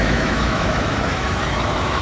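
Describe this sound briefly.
Scania city bus driving past and away over cobblestones, its engine running with a steady low rumble under the road and tyre noise.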